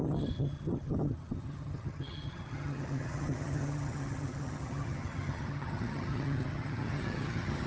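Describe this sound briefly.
Steady low rumble of road traffic outdoors, with a few short high-pitched chirps.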